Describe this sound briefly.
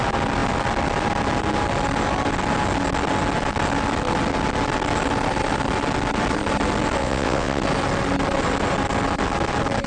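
Rushing wind and a Kawasaki ZX-10R's inline-four engine holding a steady high-rpm drone while the bike cruises at highway speed, around 160–175 km/h.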